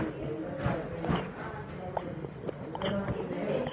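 Irregular sharp clicks and knocks close to the microphone, mixed with a baby's short vocal sounds, one of them about three seconds in.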